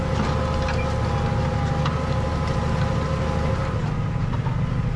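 New Holland tractor's diesel engine running steadily under load while ploughing, heard from inside the cab: a constant drone with a steady whine over it and a few faint knocks.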